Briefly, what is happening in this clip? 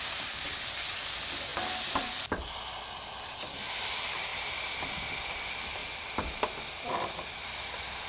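Onions, peppers and tomato paste sizzling in a stainless steel skillet while a wooden spatula stirs and scrapes the pan, with scattered knocks of the spatula.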